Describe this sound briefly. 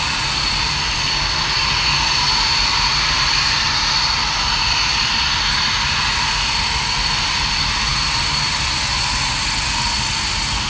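Dassault Mirage 2000 fighter's single M53 turbofan running at taxi power: a steady high whine over a broad rush of jet noise.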